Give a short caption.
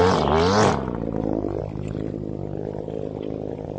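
ECHO two-stroke string trimmer running at high throttle, its engine speed wavering as the line cuts thick grass.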